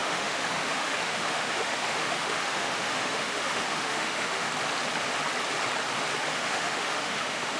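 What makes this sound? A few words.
water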